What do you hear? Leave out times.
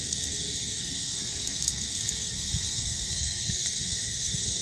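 Steady insect chorus: an even, high drone that does not let up, over a low rumble.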